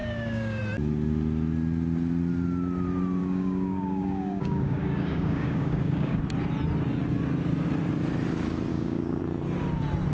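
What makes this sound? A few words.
vehicle siren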